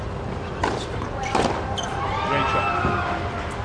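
Tennis ball struck hard with a racket: a sharp crack about one and a half seconds in, just after a softer knock. A voice calls out for about a second soon after.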